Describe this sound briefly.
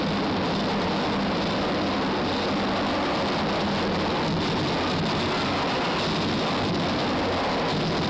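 A loud, steady engine drone with a constant low hum and a dense noisy rush over it, unchanging throughout.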